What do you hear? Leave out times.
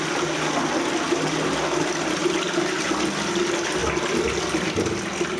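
A toilet flushing.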